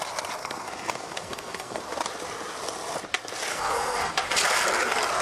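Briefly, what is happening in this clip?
Skateboard rolling on pavement, the wheels making a steady rumbling hiss, with several sharp clacks of the board.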